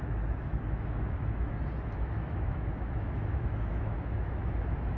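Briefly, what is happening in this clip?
Steady low rumble of distant road traffic.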